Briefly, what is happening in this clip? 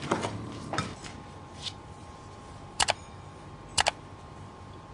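Wooden spatula stirring and scraping a thick oat-flake batter in a glass bowl, with soft irregular scrapes and clicks.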